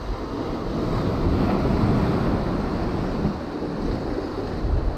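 Ocean surf breaking and washing over shoreline rocks, swelling about one and a half seconds in, with wind buffeting the microphone.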